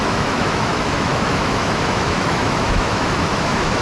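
Steady wind noise rushing over the microphone, with irregular low buffeting and one brief low thump about three seconds in.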